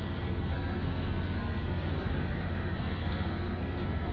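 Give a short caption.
Steady low drone of a huge container ship's engines as it passes close at slow speed, over a constant outdoor hiss.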